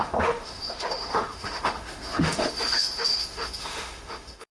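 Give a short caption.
Dog play-fighting, making a string of short, irregular grunting and growling noises.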